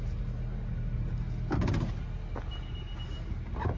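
A car's hatchback tailgate swung shut with one loud slam about two seconds in, the latch catching with a short rattle, over a steady low hum.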